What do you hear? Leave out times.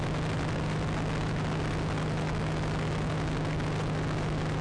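Suzuki M109R (VZR 1800R) 1783 cc V-twin engine running at a steady motorway cruise, a constant low drone with no change in revs, under a heavy rush of wind and road noise.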